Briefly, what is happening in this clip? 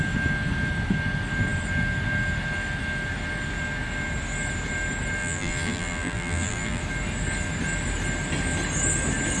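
Short freight train passing slowly, pushed by an EMD GP39-3 diesel locomotive with a caboose and one tank car ahead of it.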